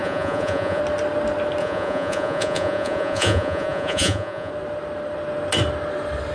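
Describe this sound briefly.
Anycubic Kobra 3 3D printer humming steadily, with a level tone.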